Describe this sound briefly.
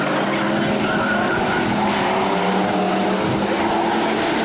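Several figure-eight race cars, a mix of V8 and six-cylinder engines, running laps together at once; their overlapping engine notes rise and fall as the cars accelerate and lift.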